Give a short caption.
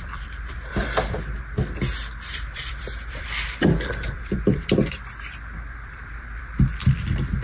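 Paper being handled and pressed flat.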